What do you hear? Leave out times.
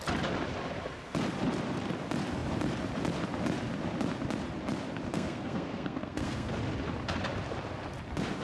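Fireworks display: aerial shells bursting in a dense, continuous barrage of rapid, closely spaced bangs.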